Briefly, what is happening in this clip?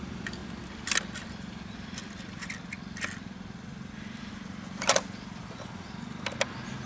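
Sharp plastic clicks and clacks as a die-cast toy car is slotted into a plastic Tomica convoy carrier case and the case's hinged parts are closed and opened.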